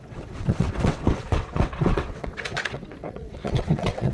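Irregular knocks and rubbing from a phone being handled with its lens covered, something pressing against its microphone.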